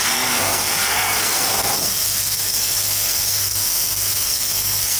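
Freon hissing as a flushing dose of refrigerant blows through a refrigerator's sealed circuit, dying away about two seconds in.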